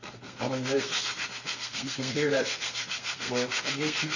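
A wide paint brush scrubbing liquid white hard into the grain of a gessoed canvas, in rapid, even back-and-forth strokes. It starts about half a second in.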